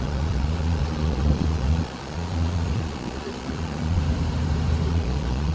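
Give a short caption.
Fishing boat's engine running steadily with a low hum, over a steady hiss of wind and water.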